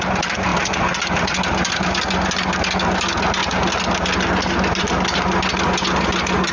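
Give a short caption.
Tractor engine running steadily as it drives a tubewell pump through its PTO shaft and a belt pulley.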